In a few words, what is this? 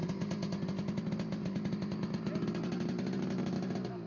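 motorcycle engine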